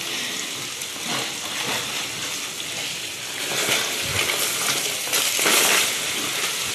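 Cardboard egg crates rustling and scraping as they are handled over a basin, with dry dubia roach frass and bedding pattering down off a shaken crate; the loudest pour comes about five and a half seconds in.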